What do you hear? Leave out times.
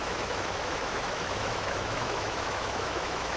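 Steady rush of river water.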